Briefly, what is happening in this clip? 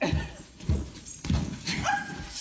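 Rubber space hopper bouncing on a hardwood floor.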